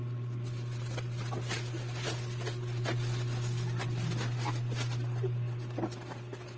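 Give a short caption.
Plastic stretch wrap crinkling and crackling in short irregular bursts as it is pulled off a cardboard box, over a steady low hum.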